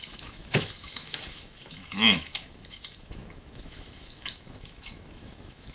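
Small eating sounds: a fork clicking and scraping on a plate, with one sharp click about half a second in. A short voiced sound from the eater comes about two seconds in.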